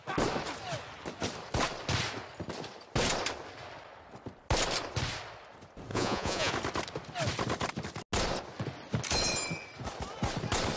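Battle gunfire from a war film's soundtrack: rifle and machine-gun shots cracking at irregular intervals, with men shouting between them. The sound cuts out for an instant a little past the middle.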